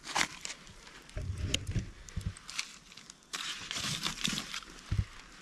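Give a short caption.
Green leaves of a wrapped food parcel rustling and crinkling as it is pushed into hot embers.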